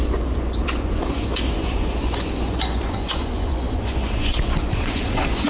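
Close-miked chewing of spicy bakso, with a few sharp mouth clicks and smacks scattered through and a brief cluster of them about four and a half seconds in.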